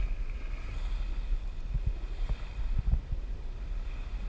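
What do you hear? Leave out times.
Sailboat underway at sea: wind buffeting the microphone over the rush of water along the hull, with a faint steady hum.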